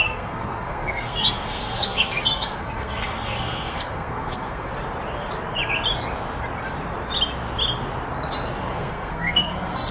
Ridgewood Reservoir soundscape.
Zoom H6
United States, June 2021